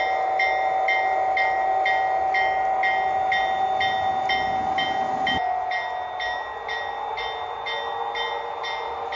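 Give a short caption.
Sound-equipped HO-scale Norfolk Southern diesel locomotives running under DCC.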